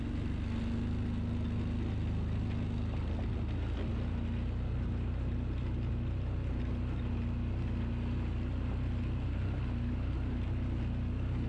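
Four-wheeler (ATV) engine running steadily, a constant even drone.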